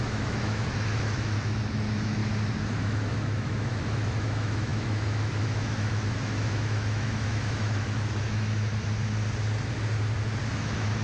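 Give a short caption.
Aeroprakt A22 light aircraft in cruising flight: the steady drone of its piston engine and propeller over loud rushing airflow on a wing-mounted camera.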